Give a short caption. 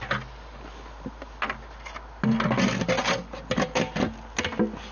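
Plastic sap buckets and a bucket lid knocking and clattering as they are handled, with ice from the frozen maple sap being dumped out of the smaller bucket.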